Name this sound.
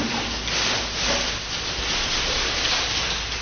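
leaves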